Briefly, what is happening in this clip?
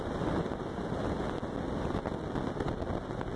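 Steady wind buffeting the phone's microphone, a constant rumbling hiss with no calls or other distinct sounds standing out.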